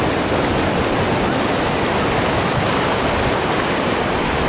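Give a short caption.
Steady wash of sea surf against a rocky shore, with wind rumbling on the microphone.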